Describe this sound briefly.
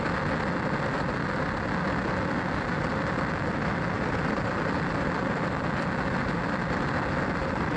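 Radio-controlled car driving, its motor and wheels making a loud steady noise with a constant hum.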